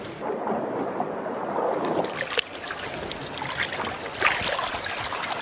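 Steady wash of water and wind noise aboard a small fishing boat, with a couple of light knocks past the middle.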